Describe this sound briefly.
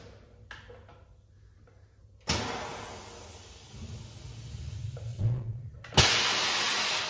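EMMEGI ITACA hydro-pneumatic corner crimper working through its cycle.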